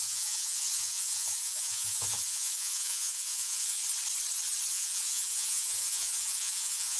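Diced bell peppers, corn and zucchini sizzling steadily in hot olive oil in a sauté pan.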